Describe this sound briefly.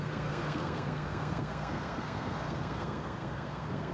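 Motorcycle engine running steadily at cruising speed, with wind rushing over the microphone.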